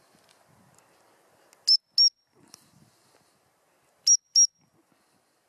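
Gundog training whistle blown in two double pips, about two seconds apart: two short, shrill blasts, then two more.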